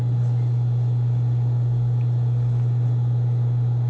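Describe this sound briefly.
Industrial sewing machine's motor humming steadily.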